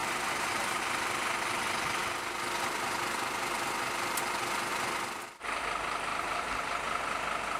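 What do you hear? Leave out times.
A vehicle engine idling steadily.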